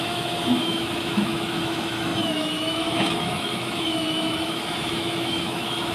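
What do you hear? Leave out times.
Diesel engines of a JCB 3DX backhoe loader and a Swaraj 855 FE tractor running at close range, a steady droning note that sags briefly a few times as the backhoe's hydraulics take load while it digs and loads the trolley.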